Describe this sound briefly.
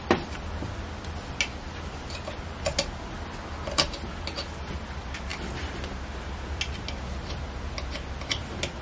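Scattered, irregular light clicks and taps of hand tools working at a marine diesel's raw-water pump.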